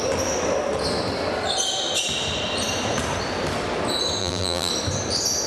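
Basketball game in a gym hall: sneakers squeak over and over on the hardwood floor and a ball bounces, over the steady murmur of the crowd. One thud stands out about four and a half seconds in.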